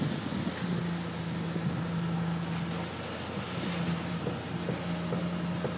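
Concrete-pour machinery running steadily: a constant hum with one steady tone that drops out for a moment a little past the middle. Scattered short knocks and rattles sound over it, the strongest just after the start.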